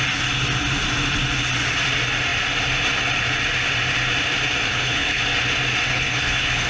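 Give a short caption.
BMW touring motorcycle cruising at road speed: a steady engine hum under tyre noise and wind rushing past the bike-mounted camera.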